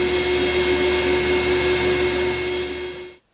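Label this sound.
power tools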